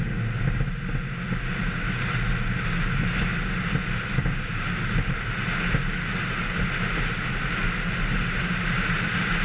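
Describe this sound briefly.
A vehicle's engine running steadily at speed over a snow-covered track, with wind rushing over the microphone.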